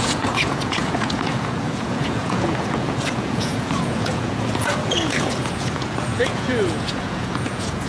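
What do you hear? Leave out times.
Tennis balls bouncing on a hard court and being struck by rackets: sharp, irregular pops throughout.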